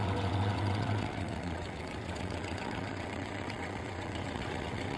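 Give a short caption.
Diesel tractor engine running steadily under load as it pulls a trailer heaped with earth.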